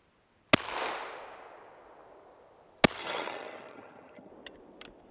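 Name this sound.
shotgun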